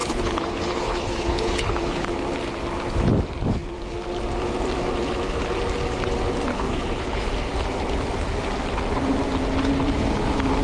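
Wind rushing over the camera microphone and mountain-bike knobby off-road tyres hissing and humming steadily on wet asphalt during a fast descent, with a brief heavier gust about three and a half seconds in.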